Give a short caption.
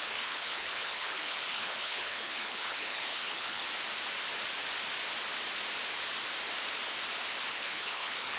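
Small waterfall cascading down a rock face: a steady, even rush of falling water.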